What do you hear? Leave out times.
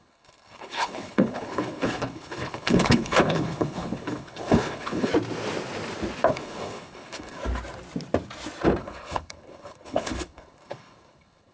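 Movement and handling noise inside a small aircraft cockpit.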